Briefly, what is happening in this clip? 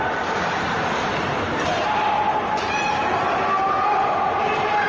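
Ice rink noise at a youth hockey game: spectators shouting and cheering, with thuds of pucks, sticks and players against the boards.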